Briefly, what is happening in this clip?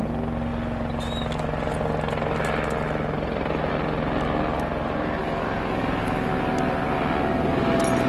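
AS 355 Ecureuil twin-engine helicopter flying in and passing close.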